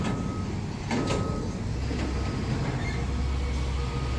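International tractor truck's diesel engine running with a low, steady rumble that grows heavier about two seconds in. A reversing alarm beeps about once a second, and a few sharp metallic knocks sound about a second in.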